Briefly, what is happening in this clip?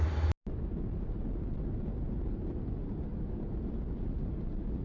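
Airliner cabin noise.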